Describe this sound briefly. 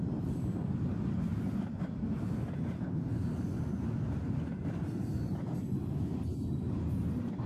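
Freight train of loaded flatcars rolling past close by: a steady, loud rumble of steel wheels on the rails, with faint high wheel squeals now and then.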